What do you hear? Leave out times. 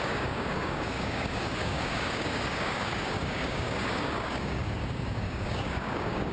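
Wind rushing over a helmet-mounted camera's microphone while riding a dirt bike down a gravel road.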